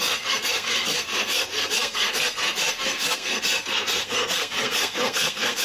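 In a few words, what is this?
hand saw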